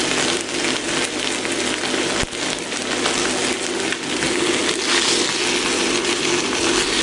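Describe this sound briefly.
Ribeye steak searing in a hot cast-iron skillet: a steady, dense sizzle with scattered sharp crackles and pops from the fat.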